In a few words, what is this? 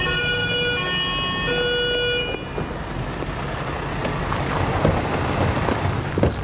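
siren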